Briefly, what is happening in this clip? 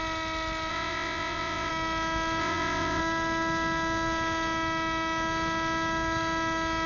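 Spyhawk RC model plane's motor and propeller heard through the onboard keychain camera, a steady pitched whine at cruising throttle.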